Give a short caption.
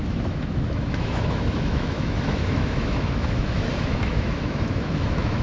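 Wind buffeting the microphone over the steady wash of ocean surf breaking on the rocks below.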